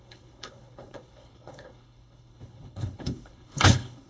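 Brass doorknob being turned and rattled on a door that is hard to open, its latch clicking several times, with a louder knock a little before the end.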